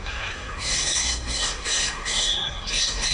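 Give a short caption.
Birds calling.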